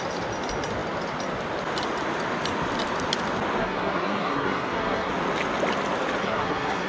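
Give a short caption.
River water rushing steadily over shallow rocky rapids, with a few faint high ticks of small splashes scattered through it.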